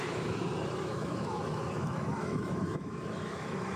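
Steady riding noise from a two-wheeler on the move: wind rushing over the microphone and the engine running at a constant speed.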